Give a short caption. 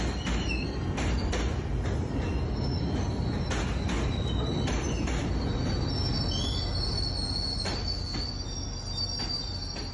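CTrail Hartford Line push-pull passenger train running past along the platform, cab car first.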